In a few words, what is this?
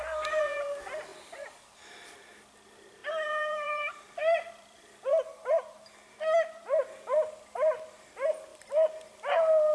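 beagle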